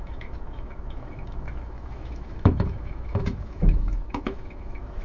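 Pour-over coffee dripping through a paper filter into a glass carafe, faint scattered drips. A few knocks come in the second half as the gooseneck kettle is set back on its base, the loudest, with a low thump, near the end.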